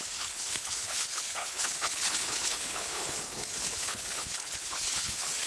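Dry crop stalks and stubble crackling and rustling underfoot and against the legs as a person walks through the field, with many small snaps.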